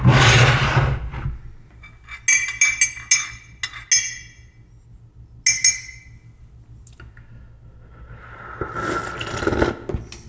Sound effects > Objects / House appliances
Sliding Tea Mug Coffee Mug Sipping Drinking Stirring Tea
Dry version of "handling a teacup" sound I made.
coffee, cup, dry, mug, sipping, sliding, spoon, stirring, tea